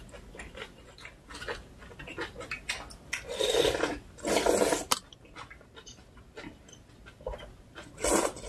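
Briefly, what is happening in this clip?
Close-miked eating sounds: chewing of kimchi-wrapped rice rolls, with many small clicks of utensils and dishes.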